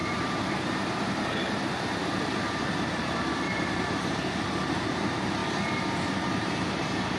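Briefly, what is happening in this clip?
Fire engines' diesel engines and pumps running steadily, with a faint high whine that comes and goes.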